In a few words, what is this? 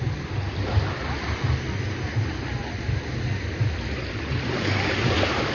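waves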